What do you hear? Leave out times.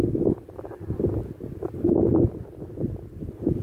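Wind buffeting a phone microphone.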